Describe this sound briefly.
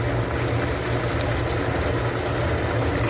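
Squid simmering in a dark sauce in a pan on the stove: a steady bubbling, sizzling hiss over a low hum.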